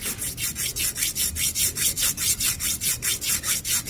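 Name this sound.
hand file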